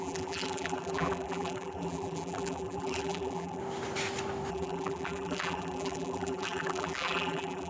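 Steady electrical or fan-like hum in a room, with a few scattered light knocks and clicks; the loudest is a single sharp knock about seven seconds in.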